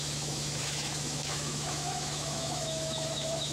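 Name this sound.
bird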